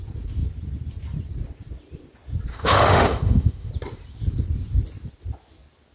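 A horse snorts once, a short noisy blast a little under three seconds in, over an on-and-off low rumble.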